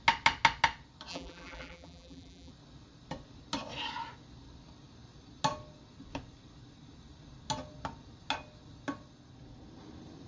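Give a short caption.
Wooden spoons stirring and tossing julienned Korean squash in an oiled nonstick wok, with scattered knocks of the spoons against the pan.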